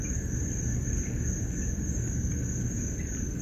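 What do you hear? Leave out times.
A steady, high-pitched chorus of night insects, a continuous trill without breaks, over a faint low rumble.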